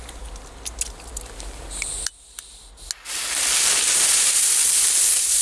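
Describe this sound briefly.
A small Nico China firecracker with a Bo Peep cover being lit. A lighter clicks a couple of times.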